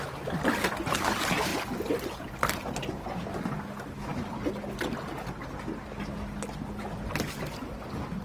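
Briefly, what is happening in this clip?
Small waves lapping and slapping against the hull of a moored motorboat and the dock, with irregular sharper splashes.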